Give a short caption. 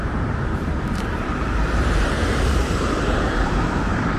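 Steady traffic noise from a multi-lane city road.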